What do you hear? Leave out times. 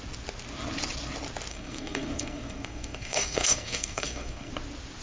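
A stack of trading cards being handled and flipped through by hand: scattered light card flicks and rustles.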